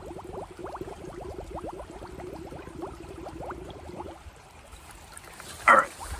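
Plastic bottle held under creek water and filling, air escaping from its neck in a fast run of gurgling glugs, each rising in pitch, that stop about four and a half seconds in as the bottle fills.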